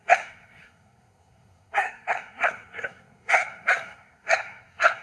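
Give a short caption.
A dog barking in short, sharp barks.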